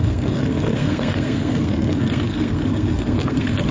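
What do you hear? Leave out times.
Rattling and wind noise from a bicycle ride over a rough concrete and gravel road, picked up by a phone mic.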